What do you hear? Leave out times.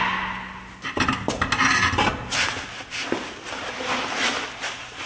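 Front wheel and tire of a Dodge Ram 3500 being worked off the hub studs: repeated metallic clunks, scrapes and rattles.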